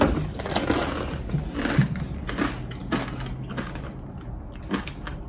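Crunchy spicy corn chips being chewed, with quiet irregular crunches.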